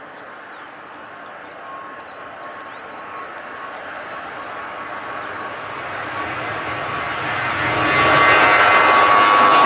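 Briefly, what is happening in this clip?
Airbus A320 jet engines at takeoff power. The sound grows steadily louder as the airliner rolls down the runway and lifts off.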